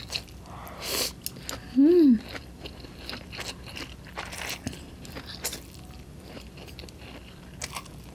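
Close-miked eating: thin fried egg noodles slurped up in bursts, then chewed with small wet clicks and smacks. A brief hummed voice sound rises and falls about two seconds in.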